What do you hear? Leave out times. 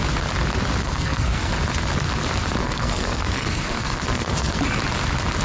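Steady rain falling on wet stone paving, an even hiss.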